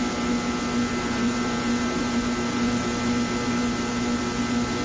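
Steady hum of several fixed tones over a hiss, with no separate firing beats, from the Papp noble-gas engine test rig running very slowly, at about 50 RPM.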